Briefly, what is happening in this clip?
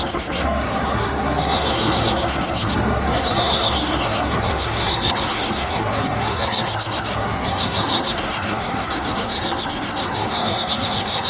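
Carolina chickadee nestlings begging inside the nest box: a high, rapid, raspy chatter in bouts with short breaks, over a low rumble.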